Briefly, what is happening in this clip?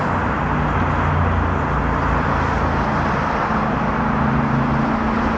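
Steady hiss of distant highway traffic, tyres on the road.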